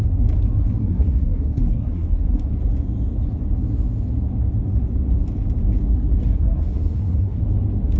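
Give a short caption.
Road noise inside a car driving slowly on a residential street: a steady low rumble of engine and tyres.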